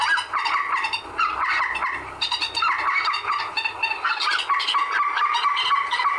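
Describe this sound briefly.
Recorded watercock calls, the 'quẹt' call, playing from a cassette tape through a car cassette deck.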